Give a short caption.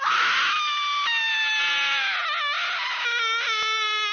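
A person screaming loudly: several long, shrieking screams broken by short pauses, some held on a high, wavering pitch.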